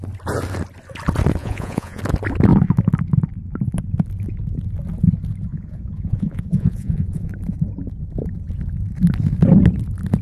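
Sea water splashing around a fishing net at the surface, then muffled low gurgling and rumbling as the microphone goes under the water, with another splash near the end.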